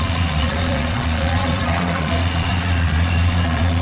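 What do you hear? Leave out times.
Caterpillar hydraulic excavator's diesel engine running steadily while it digs.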